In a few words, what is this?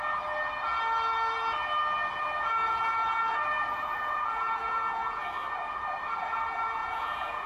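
siren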